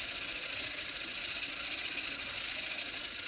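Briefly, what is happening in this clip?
Sandpaper hissing against a wooden handle spinning on a wood lathe: hand-sanding the turned mallet handle.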